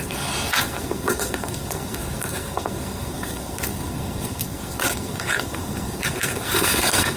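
Hands handling a Xenith X2E+ football helmet: scattered light clicks and taps from working on its parts, the sharpest about half a second in, then a brief rustling scrape near the end.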